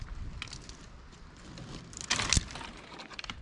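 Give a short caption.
Dry branches and twigs being broken and handled: sharp snaps and cracks scattered among the rustle of brittle twigs.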